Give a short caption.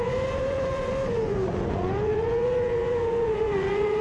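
600cc micro sprint's motorcycle engine at racing revs, heard from the cockpit.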